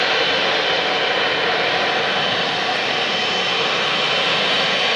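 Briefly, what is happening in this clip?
Boeing 777-300ER's twin GE90-115B turbofans running at taxi power as the jet taxis.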